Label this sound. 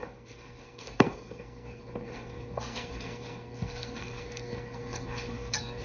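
cleaver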